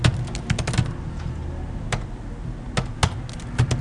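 Computer keyboard keys clicking in short runs of keystrokes as text is typed, with a steady low hum underneath.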